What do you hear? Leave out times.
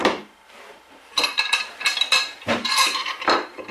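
Metal G-clamps clinking and knocking as they are picked up and fitted onto a wooden joint.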